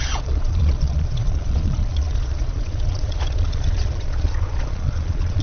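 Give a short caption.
Steady low rumble of wind buffeting the microphone on an open boat, with faint water sounds around the hull.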